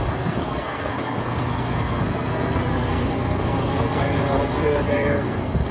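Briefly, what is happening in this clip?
Warmed-up 12.7-litre Detroit Series 60 inline-six diesel idling steadily.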